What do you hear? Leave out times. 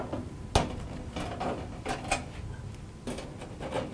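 Phillips screwdriver backing screws out of a gas range's sheet-metal rear panel: irregular light clicks and scrapes of metal on metal, with a few sharper ticks.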